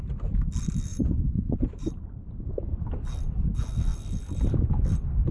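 Tsunami SaltX 4000 spinning reel being cranked under heavy load against a hooked tarpon, its gears whirring and clicking, with two louder stretches of winding about half a second in and about three and a half seconds in. A steady low rumble runs underneath.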